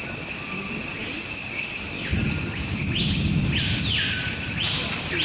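Rainforest insects droning steadily at a high pitch. In the second half, birds give four calls in two pairs, each sweeping down in pitch. A low rumble runs through the middle.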